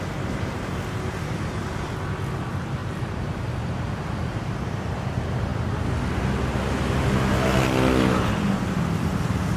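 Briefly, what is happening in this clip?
Steady street traffic noise.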